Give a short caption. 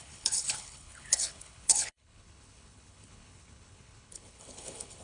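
Metal ladle stirring mushrooms in an aluminium pot, with repeated sharp clinks and scrapes against the pot over a light sizzle of frying.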